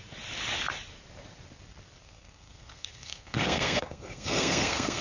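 Crunching and scraping on snow-covered ice, in two bursts: a short one a little before three and a half seconds in and a longer one starting just before four and a half seconds in. A single faint click comes about half a second in.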